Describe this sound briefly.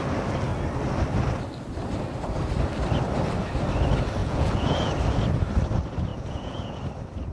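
Wind buffeting the microphone.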